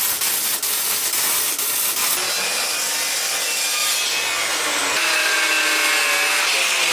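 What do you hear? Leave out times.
Wire-feed (MIG) welding on steel: a steady crackling hiss laid down in runs, with short pauses between beads.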